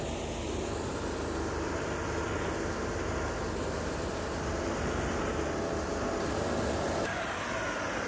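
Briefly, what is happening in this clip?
Diesel engine of a Liugong motor grader running steadily while working gravel.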